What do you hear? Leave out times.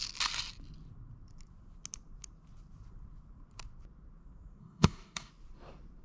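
Small gold two-barrel green-gas airsoft pistol being readied and fired.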